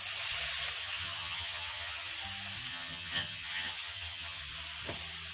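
Spinach stir-fry sizzling in a hot non-stick frying pan just after a little water is added: a steady hiss that comes up sharply at the start and slowly eases, with one light tap partway through.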